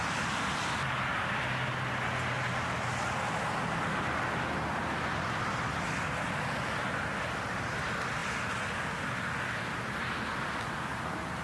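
Distant motorway traffic: a steady rushing and rumbling roar with no break in it. A low droning tone stands out for a few seconds about a second in, and the roar fades out near the end.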